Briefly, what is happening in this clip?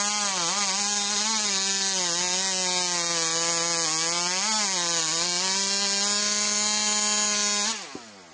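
Stihl MS500i fuel-injected chainsaw with an expansion chamber pipe cutting through a hard log at full throttle, the engine holding a steady high pitch that sags slightly and recovers as the chain bites.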